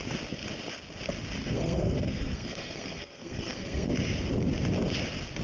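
Wind rushing over the microphone of a body-worn camera while skiing downhill through deep snow, with skis sliding through the snow. The rumble swells and eases in waves about every two seconds.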